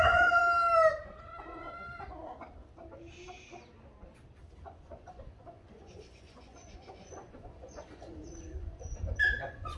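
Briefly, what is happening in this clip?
Brahma roosters crowing, three crows.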